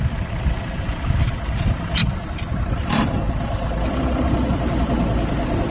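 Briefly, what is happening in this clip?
An engine idling steadily under a low wind rumble.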